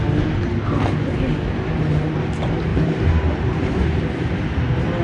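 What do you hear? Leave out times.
Automatic pool cover motor running with a steady low hum as the cover retracts.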